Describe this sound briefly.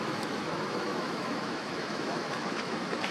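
Steady outdoor background noise: an even hiss over a low rumble, with a few faint clicks.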